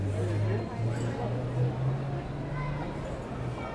Public Market, Curitiba, Brazil
Largest public market in Curitiba, Brazil
Paraná, Brasil